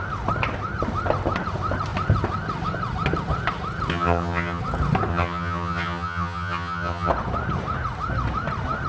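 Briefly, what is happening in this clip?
Emergency vehicle siren in a rapid, steady warble, with sharp cracks and pops from the burning timber shophouses scattered throughout.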